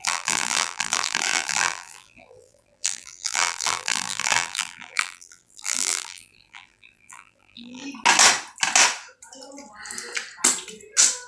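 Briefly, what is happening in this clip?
Close, wet squishing of rice and curry being kneaded by hand on a steel plate, with chewing and lip-smacking.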